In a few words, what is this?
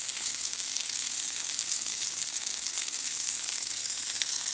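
frying pan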